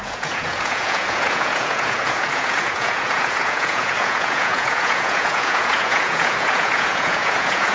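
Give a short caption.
Concert audience applauding steadily.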